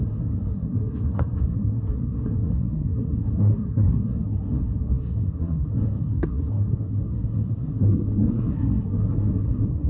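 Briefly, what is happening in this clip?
Rapid Marine Liner electric train heard from inside the carriage as it rolls into its terminus platform: a steady low rumble with scattered clicks and knocks from the wheels on the track.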